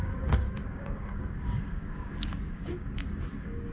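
Light, scattered clicks of needle-nose jewelry pliers working a small metal jump ring and the shells hung on it, over a faint steady hum.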